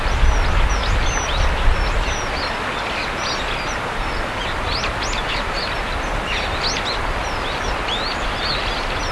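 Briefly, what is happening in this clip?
Outdoor riverside ambience: a steady rushing hiss like flowing water, with many short, high chirps from small birds all through.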